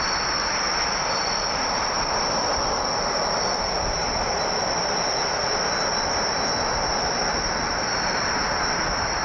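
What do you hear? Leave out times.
Airbus A350's Rolls-Royce Trent XWB engines at takeoff power, a steady jet roar through the takeoff roll and lift-off, with insects chirping in a steady high tone behind.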